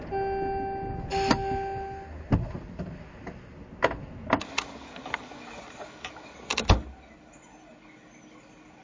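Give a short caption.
Lorry's diesel engine running as it creeps up to a gate barrier.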